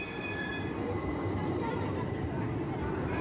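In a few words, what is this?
tram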